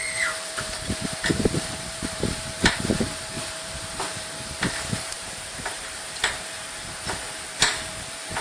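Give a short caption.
Hand tools and bolts clicking and tapping on metal as a new rear shock absorber is fitted to a Johnny Pag Spyder cruiser.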